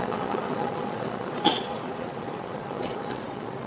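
French press plunger being pushed slowly down through lavender-infused oil. It is mostly quiet, with one soft click about one and a half seconds in.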